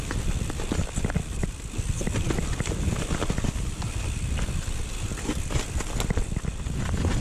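Mountain bike descending a wet dirt trail: a low rumble of tyres over the ground and wind rushing over the microphone, with frequent clicks and rattles from the bike as it bounces over bumps.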